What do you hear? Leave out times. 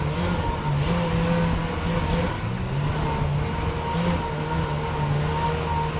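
Watersports Car boat's engine running steadily at speed, its pitch wavering slightly, with a loud rush of wind and water throughout.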